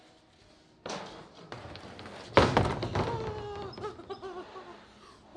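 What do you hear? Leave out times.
Plywood sheets slapping and thudding down onto plastic storage totes.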